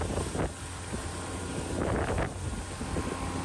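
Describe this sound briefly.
Small motorboat's engine running with a steady low drone under way, with wind buffeting the microphone.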